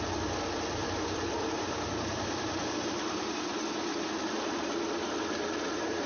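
Belt-driven grain thresher running steadily under load, powered by an old Fiat 480 tractor, with a constant mechanical whirr and hum as threshed grain pours out. Its low rumble drops away about two and a half seconds in.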